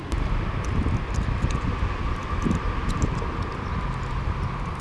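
Steady rumble of freeway traffic on the elevated highways overhead, with a few faint light clicks.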